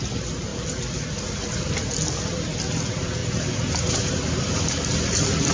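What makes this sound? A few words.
vehicle engine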